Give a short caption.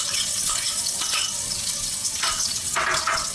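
Chopped garlic frying in hot oil and melted butter in a stainless steel pan: a steady sizzling hiss with frequent sharp crackling pops.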